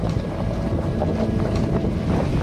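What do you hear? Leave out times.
SUV tyres rolling over a loose gravel track, with many small stones crunching and popping under the wheels over a steady road rumble, and wind buffeting the microphone.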